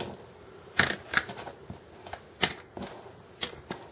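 Small metal parts of a diecast model crane, brass pins among them, clicking as they are handled and set down on a tabletop: about five sharp, irregular clicks.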